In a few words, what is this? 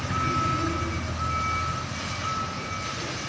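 truck reverse alarm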